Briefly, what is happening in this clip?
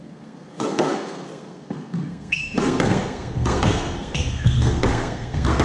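Squash rally: the ball cracking off rackets and the walls, with shoes squeaking on the hardwood court floor.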